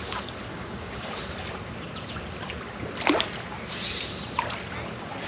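Steady faint rush of water at a creek edge, with a few small clicks and one sharp, brief sound about three seconds in.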